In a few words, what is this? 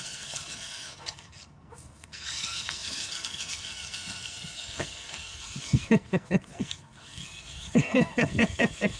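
RC car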